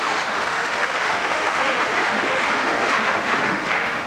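Audience applauding, a steady dense clapping that fades out quickly near the end.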